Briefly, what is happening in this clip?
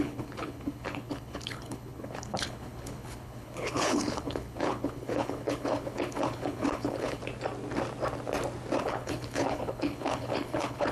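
Close-miked crunchy chewing of cucumber kimbap with boiled pork and kimchi. There is a quieter pause.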